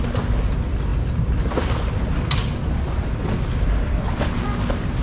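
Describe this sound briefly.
Wind buffeting the microphone in a steady low rumble.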